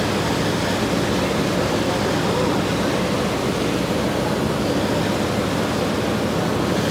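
Passenger ferry under way: a steady rush of water churning along the hull and wind, over a low, even engine drone.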